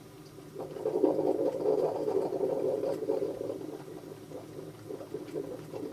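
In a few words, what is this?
coffee maker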